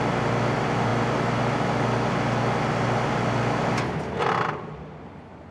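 Rheem 4-ton central air conditioner condensing unit running steadily with its Copeland scroll compressor and condenser fan. About three and a half seconds in it shuts off with a short, loud noise: the shutdown sound of the scroll being spun backwards for a moment by the system pressure. After that only the coasting condenser fan is faintly heard.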